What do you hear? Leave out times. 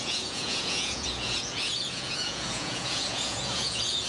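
A flock of rainbow lorikeets screeching and chattering nonstop, a dense mass of overlapping high-pitched calls.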